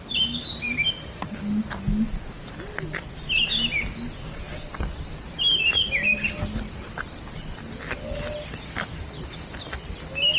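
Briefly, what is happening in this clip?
Tropical forest ambience.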